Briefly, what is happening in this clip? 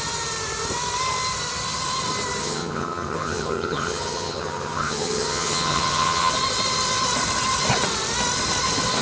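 Electric drive motor of a four-wheeled mobility scooter whining as it drives over grass, its pitch rising and falling with speed changes.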